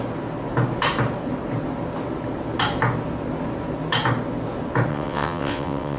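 Office chair under a seated person giving off short, sharp clicks and knocks at uneven intervals, about a dozen in all, as the weight on it shifts.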